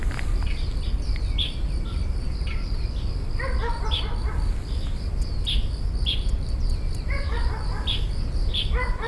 關渡自然公園, Taipei City - bird, dog